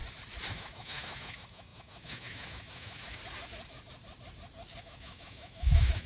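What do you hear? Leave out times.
Lesser coucal chicks in the nest making quick, evenly repeated raspy hissing breaths for long stretches, with a faint tone in some of them. A few knocks in the dry grass of the nest come in between.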